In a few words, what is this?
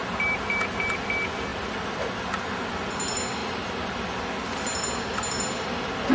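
steam whistle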